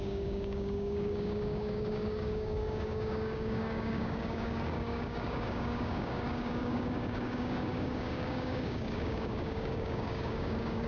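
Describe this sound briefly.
Motorcycle engine running at highway speed under a constant rush of wind over the microphone.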